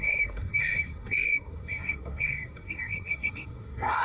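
A series of short, clear whistled notes, about two a second, each with a slight upward lift, breaking into a quicker run of shorter notes near the end.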